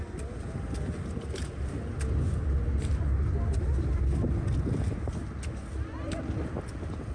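Crisp snaps and crunches of celery stalks being cut at the root with a field knife, a sharp click every half second or so, over a steady low outdoor rumble.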